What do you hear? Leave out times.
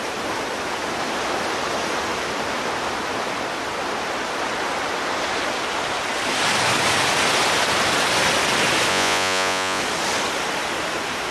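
Ocean surf.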